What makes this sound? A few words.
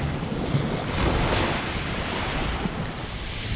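sea waves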